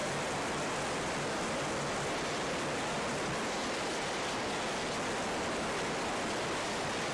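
Loud, steady rushing roar of a wadi in flood, water pouring past without a break.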